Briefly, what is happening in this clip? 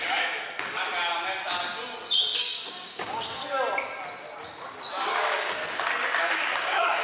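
Indoor basketball game: sneakers squeaking on the hardwood court in short high chirps, the ball bouncing, and players' shouts, all echoing in the gym.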